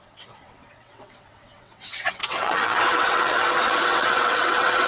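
Craft heat tool switched on about two seconds in and running steadily, a blowing fan noise with a faint hum in it, drying freshly stamped ink on paper. Before it starts, a few faint taps.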